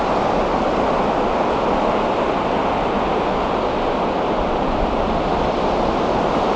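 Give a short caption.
Pacific Ocean surf breaking continuously in strong wind: a steady wash of waves with no single crash standing out, and wind buffeting the microphone.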